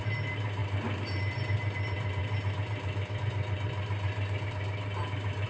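A small motor running with a steady low hum.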